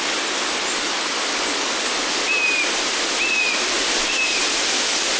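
Wind rustling the leaves of woodland trees, a steady soft hiss. A bird gives three short down-slurred whistles about a second apart in the middle, and a run of very high, thin notes sounds through the first half.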